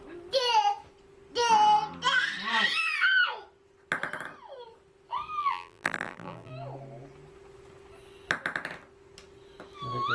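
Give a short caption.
A baby babbling and squealing in short phrases that slide up and down in pitch, with several sharp knocks as toys are handled. A steady hum runs underneath.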